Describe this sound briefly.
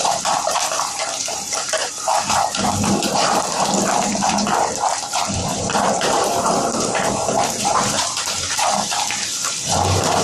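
Corn kernels sizzling in a frying pan while chopsticks stir them, with irregular clicks and scrapes of the chopsticks against the pan over a steady hiss.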